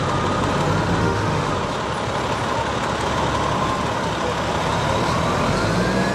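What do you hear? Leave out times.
Heavy fire rescue truck's diesel engine running as the truck drives past.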